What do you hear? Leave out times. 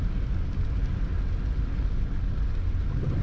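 Suzuki Vitara 4x4 driving slowly on snowy city streets, heard from inside the cabin: a steady low engine and road rumble.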